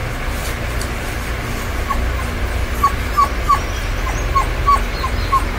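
Dobermann puppy whimpering: a string of about a dozen short, high squeaks, roughly three a second, starting a little over one and a half seconds in, over a steady low rumble.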